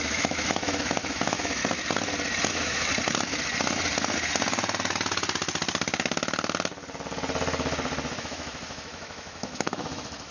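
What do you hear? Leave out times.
Classic British scrambler motorcycle engine running loud with a rapid, rough exhaust beat, revving up and down as it is ridden and accelerated.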